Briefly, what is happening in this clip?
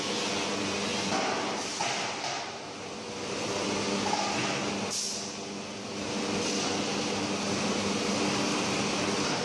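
Steady machinery noise from a steel drum production line: a continuous hiss with a low hum underneath.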